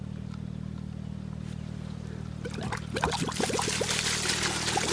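Water gushing and gurgling out of the open end of a septic distribution lateral during a line flush. It starts about two and a half seconds in, over a steady low hum, as the pressurized pipe purges.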